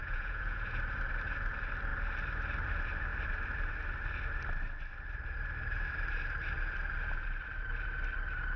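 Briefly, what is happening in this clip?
Motorcycle engine running steadily under way, mixed with rushing wind over the bike-mounted microphone.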